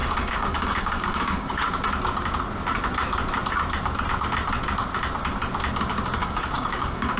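Computer keyboard keys tapped rapidly and repeatedly, a steady run of quick key clicks: arrow-key and frame-step presses used to nudge a keyframed joint frame by frame.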